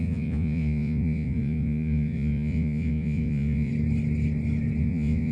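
An engine running steadily: a constant low hum with a thin whine above it, not rising or falling.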